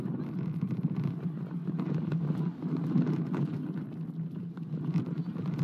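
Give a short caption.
Steel roller coaster car running along its track, recorded on board: a steady low rumble of the wheels on the rails.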